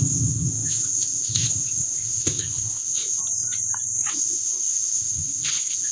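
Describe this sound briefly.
Steady high-pitched insect chorus, with a few irregular sharp knocks and rustles from a blade cutting a young bamboo shoot at the base of the clump.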